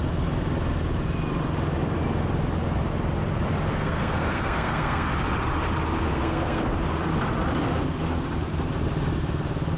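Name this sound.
motorcycle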